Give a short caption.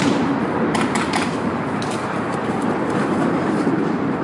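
Paintball markers firing in quick rapid bursts of sharp cracks.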